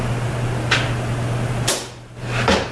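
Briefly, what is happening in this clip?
Scattered metal clanks and knocks of an automatic transmission's case, parts and hand tools being handled on a steel workbench during teardown, over a steady low hum.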